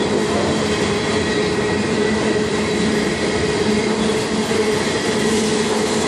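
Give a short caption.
Covered hopper cars of a Norfolk Southern grain train rolling steadily past: a continuous rumble of steel wheels on rail, with steady ringing tones above it.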